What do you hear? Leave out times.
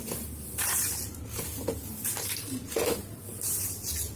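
A broom sweeping a tiled floor.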